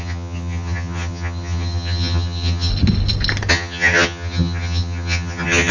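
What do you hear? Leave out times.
A cat crunching dry kibble.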